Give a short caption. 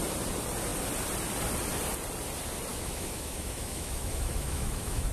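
Small waves breaking and washing in among rocks and sand in a continuous surf wash, with wind buffeting the microphone.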